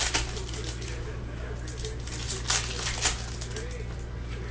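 Foil trading-card pack wrappers from a 2020 Topps Chrome baseball blaster crinkling and tearing as they are ripped open by hand, in short sharp bursts just after the start and twice around three seconds in, over a steady low hum.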